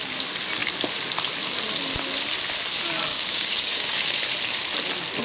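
Chunks of food deep-frying in a large wok of hot oil, with a steady loud sizzle as the oil bubbles around them. A perforated ladle stirs and lifts pieces from the oil.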